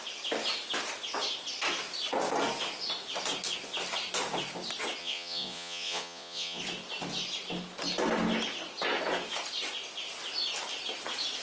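Small birds chirping repeatedly in the background, short high chirps throughout, with a couple of louder bumps about two and a half seconds in and again about eight and a half seconds in.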